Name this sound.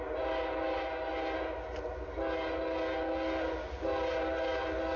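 train horn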